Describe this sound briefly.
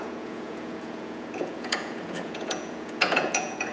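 Hammer blows on a chisel against the old bearing race left on a 2010 Honda Accord front hub held in a steel vise.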